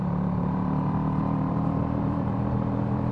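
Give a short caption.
2018 KTM 790 Duke's parallel-twin engine, stock exhaust, heard from the rider's seat while riding, with wind rush.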